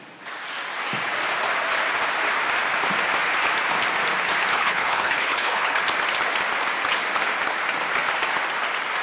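Congregation applauding: a round of many hands clapping that swells over the first second, then holds steady and begins to thin near the end.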